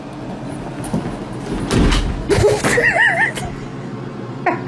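A duffel bag with a cat inside tumbles off a bed and lands on a wooden floor with a loud thump about two seconds in, amid rustling fabric. A short wavering cry follows, and a person starts laughing near the end.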